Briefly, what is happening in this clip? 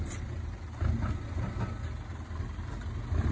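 Komatsu D20P bulldozer's diesel engine working.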